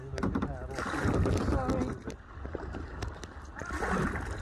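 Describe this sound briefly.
Kayak paddling on open lake water: irregular splashes and sloshing of paddle strokes against the hull, over a steady low rumble.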